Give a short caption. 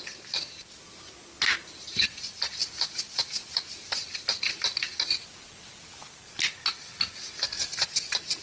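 Wooden rolling pin clicking and knocking on a stone kitchen counter as a roti is rolled out.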